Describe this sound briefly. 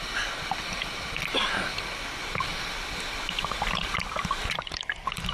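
A person enters the water with the camera.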